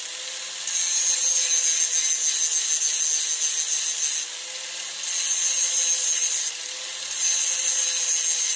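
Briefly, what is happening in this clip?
Corded angle grinder sharpening the steel teeth of a hedge trimmer blade.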